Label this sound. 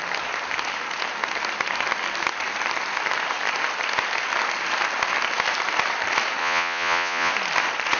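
audience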